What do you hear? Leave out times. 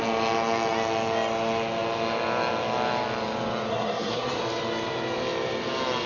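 Large-scale RC Cub floatplane's engine and propeller running steadily in flight, its pitch wavering slightly as the plane banks and passes.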